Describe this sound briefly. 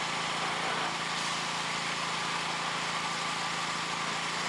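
A steady mechanical drone, like a motor running, at one pitch and level throughout.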